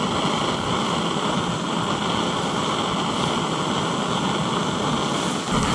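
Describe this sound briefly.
Gas canister stove burner running steadily at full flame under a small metal tin of cotton being charred into char cloth.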